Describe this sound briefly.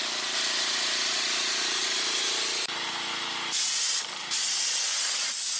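Gasoline pressure washer's engine and pump running steadily while a 3/8 inch wet sandblasting nozzle sprays a high-pressure stream of water and sand against a rusty brake drum, a loud steady hiss over an engine hum.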